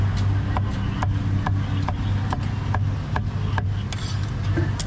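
Cleaver chopping roast beef on a thick wooden chopping block, a bit over two even strikes a second for about three seconds, then a short scrape and a couple more knocks near the end, over a steady low hum.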